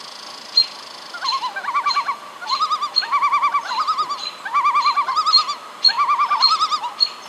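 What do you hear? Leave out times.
Wild birdsong.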